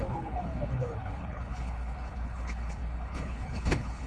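JR West 207 series GTO-VVVF inverter and traction motors whining in several falling tones that fade out about a second in, over the steady running noise of the train. A sharp click about four seconds in.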